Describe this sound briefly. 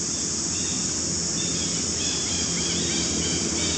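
Steady high-pitched drone of insects.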